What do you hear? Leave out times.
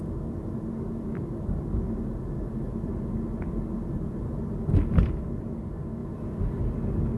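Steady low road and engine rumble heard inside the cabin of a tenth-generation Honda Civic while driving.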